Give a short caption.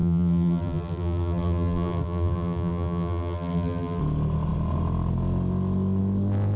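Single-cylinder Norton Manx race motorcycle engine at high revs over heavy wind rush, its note breaking briefly at gear changes.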